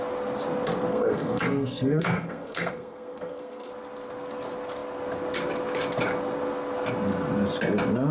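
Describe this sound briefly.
Scattered light metallic clicks and clinks from locking pliers (vise grips) being handled on a small steel bracket, which have just been accidentally welded to the metal. A steady faint hum runs underneath.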